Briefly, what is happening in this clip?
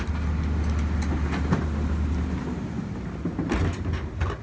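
Crane Carrier garbage truck's diesel engine running at raised revs while the hydraulic cart tipper dumps a cart into the Leach rear-loader hopper.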